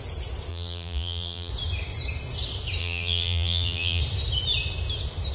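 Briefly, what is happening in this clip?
Small birds chirping in short, rapid trills, repeated in clusters with brief gaps, over a steady low outdoor rumble.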